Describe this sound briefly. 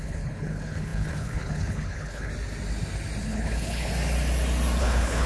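Road traffic running steadily alongside, with one vehicle passing close.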